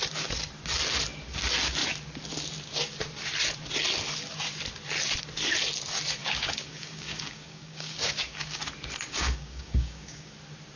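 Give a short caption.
Glittery slime, clear slime tinted with makeup and glitter, being handled by hand.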